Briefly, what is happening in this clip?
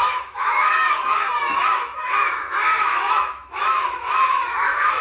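A class of young children's voices in loud unison, phrase after phrase with short breaks between them.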